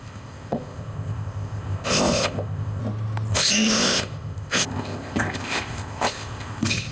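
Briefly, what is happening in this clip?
Repair work on an electric mobility scooter: scattered clicks and knocks of tools on metal and plastic, with a few short loud bursts.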